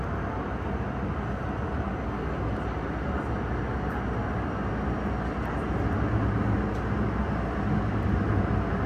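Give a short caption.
MTR M-train electric multiple unit running through a tunnel, heard inside the car as a steady rumble of wheels on rail.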